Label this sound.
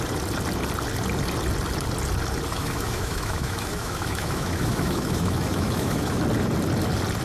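water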